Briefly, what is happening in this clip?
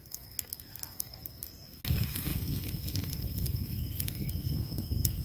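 Open wood fire crackling and popping under chicken roasting on bamboo spits, with scattered sharp clicks and rustles over a low rumble.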